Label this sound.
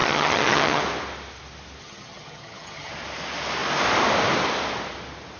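waves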